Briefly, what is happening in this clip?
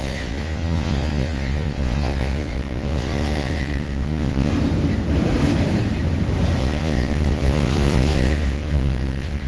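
Train cars rolling past with a steady deep rumble and a long run of clicks as the wheels cross the rail joints. Faint high wheel squeal comes and goes.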